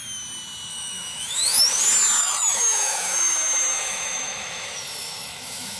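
Radio-controlled model Harrier's jet turbine running, its high whine sweeping sharply up in pitch about one and a half seconds in as it is throttled up, loudest just after, then holding a steady high whine as the model lifts off and climbs.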